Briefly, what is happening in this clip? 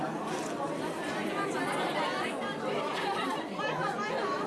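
Group chatter: many overlapping girls' voices talking at once, steady throughout.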